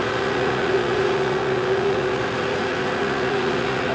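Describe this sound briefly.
Engine of a marine travel lift (mobile boat hoist) running steadily.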